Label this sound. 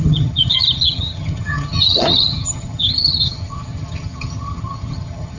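golf club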